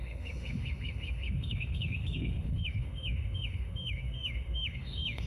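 A songbird calling a long run of repeated down-slurred chirps, about three to four a second, over a low rumble of wind on the microphone.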